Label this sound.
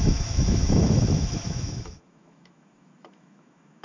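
water container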